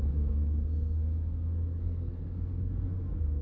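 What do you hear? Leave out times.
Car driving on the road.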